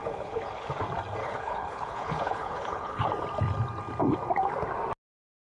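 Muffled underwater sound of a swimming pool heard from below the surface: a steady wash of water noise and gurgling with a few faint steady tones, stirred by a swimmer's strokes. There are louder surges of water a little past three seconds in and again near four and a half, and then the sound cuts off suddenly about five seconds in.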